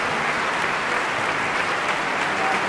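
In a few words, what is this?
applause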